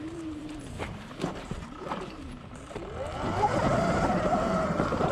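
Sur Ron Light Bee X electric dirt bike's motor whine, falling and rising in pitch with the throttle, then climbing steeply and getting louder about two and a half seconds in as the bike accelerates. It runs over a low rumble, with a few short knocks along the way.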